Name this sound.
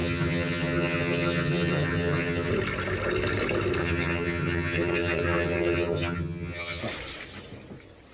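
water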